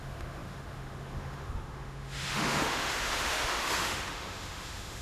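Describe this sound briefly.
Small waves washing up onto a sandy beach, swelling and fading.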